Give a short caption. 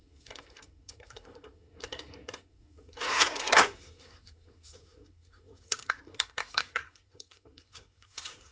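A plastic toy RC bus and its transmitter handled in a clear plastic blister tray: scattered clicks, taps and crinkling of the plastic.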